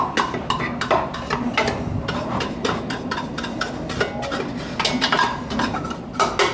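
A brush scrubbing and knocking inside the stainless-steel roast chamber of a Kaleido drum coffee roaster, sweeping out chaff and roasting buildup: irregular scrapes and sharp metallic clicks.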